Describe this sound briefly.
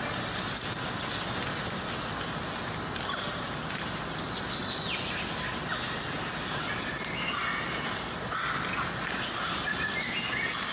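Forest insects drone steadily in a continuous high-pitched tone.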